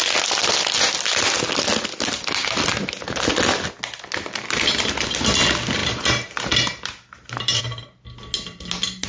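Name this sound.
sweet wrapper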